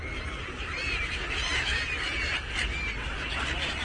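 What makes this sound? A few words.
gull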